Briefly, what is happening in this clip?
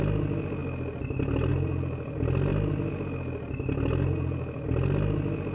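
Small electric gear motor of a homemade toy tractor whirring as it pulls a plough through sand, with a high motor whine on top.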